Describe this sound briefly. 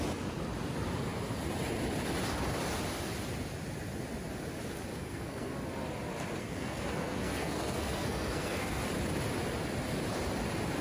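Ocean surf breaking and washing up a sandy beach, a steady rushing wash.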